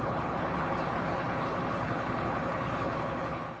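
Steady drone of a moving city bus heard from inside: engine hum and road noise, cutting off suddenly just before the end.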